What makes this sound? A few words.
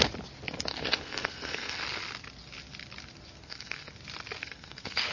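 plastic sack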